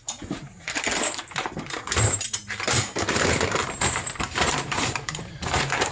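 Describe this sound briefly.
A brown paper bag crinkling and rustling as hands dig through it, with new metal bolts clicking and clinking together inside.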